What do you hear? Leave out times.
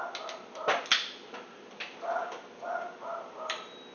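Metal hand tools knocking and clicking against the engine while the power steering pump bolts are being loosened.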